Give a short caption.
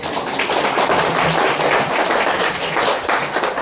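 Small congregation applauding.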